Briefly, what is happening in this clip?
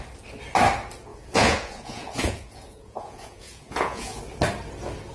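A heavy meat cleaver chopping a pork trotter on a plastic cutting board: about seven hard chops at uneven intervals.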